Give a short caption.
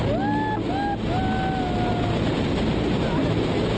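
Wind rushing over the microphone of a pole-mounted camera in paraglider flight, a loud steady buffeting.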